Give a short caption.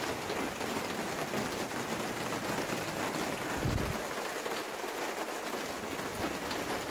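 Steady rain falling on plastic greenhouse panels, an even hiss.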